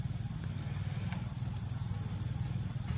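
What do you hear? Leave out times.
Outdoor ambience: a steady high-pitched insect drone over a low, even rumble.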